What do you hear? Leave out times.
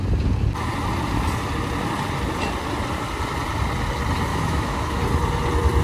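Diesel engines of dump trucks and excavators running steadily as they work a mud pit.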